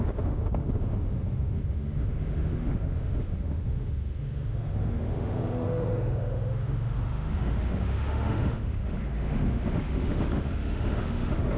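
Motorcycle engine running on a steep mountain climb, with wind buffeting the helmet microphone. Midway the buffeting eases and the engine note comes through clearly, bending in pitch as the bike rounds a hairpin, then the wind noise rises again near the end.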